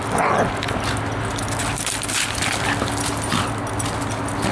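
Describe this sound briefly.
A wolf dog and a puppy at play, with scuffling and scattered small clicks on gravel.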